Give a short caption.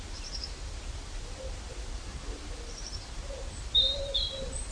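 Small woodland birds chirping: scattered short, high trilled chirps.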